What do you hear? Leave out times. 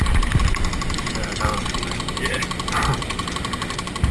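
Scattered sharp clicks and knocks of airsoft guns and gear being handled.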